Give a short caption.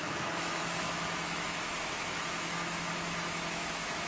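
Garbage truck engine running steadily while its hydraulic crane lifts a wheeled dumpster and tips it into the rear hopper.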